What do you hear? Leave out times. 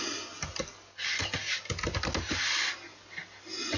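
Typing on a computer keyboard: runs of rapid keystrokes broken by short breaks.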